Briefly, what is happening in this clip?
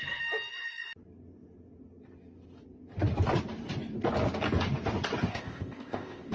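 Loud knocks and a crash as a man crouched on top of a refrigerator falls and the freezer door swings open.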